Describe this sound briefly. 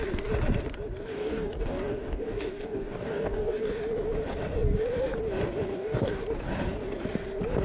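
Mountain bike rolling along at speed: a steady hum that wavers slightly in pitch, over a rumbling rolling noise and scattered knocks from the trail.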